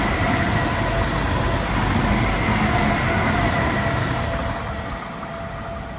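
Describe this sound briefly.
Sydney Trains Waratah (A set) double-deck electric passenger train passing through the station.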